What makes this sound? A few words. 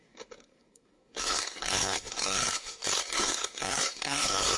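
impact wrench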